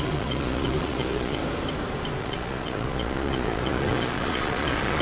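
Turn-signal indicator ticking in a Renault's cabin at about three ticks a second, stopping shortly before the end, over the low hum of the engine and road. This is the indicator left on for a lane change.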